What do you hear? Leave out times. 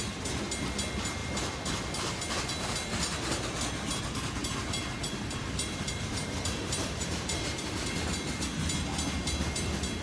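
Freight cars of a long Pan Am Railways train rolling steadily past a grade crossing.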